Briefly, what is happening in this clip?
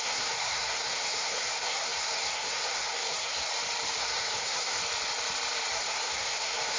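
Core drill bit boring a hole through a granite slab: the drill motor runs steadily with a whine over a grinding hiss of the bit cutting stone.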